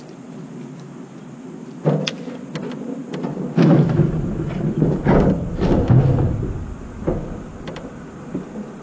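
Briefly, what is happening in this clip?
Scattered knocks and thumps with low rumbling on the microphone.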